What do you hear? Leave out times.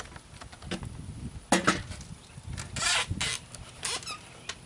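Plywood boards joined by a stainless steel hinge being handled, turned over and set down on sawhorses: a series of wooden knocks and clacks with the metal hinge clinking.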